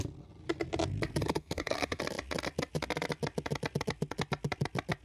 Sound effects > Objects / House appliances
Beyblade Cardboard-box
A Bayblade (Scythe Incendio 3-80B) scrubbing against a cardboard box.
Shure, cardboard, rubbing, metal, Tascam, Dare2025-Friction, Beyblade-X, box, SM57, Beyblade, Dare2025-09, FR-AV2